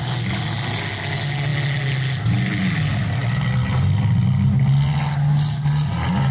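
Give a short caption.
Several demolition derby cars' engines revving, their pitch rising and falling over and over as they accelerate and back off, loud and continuous.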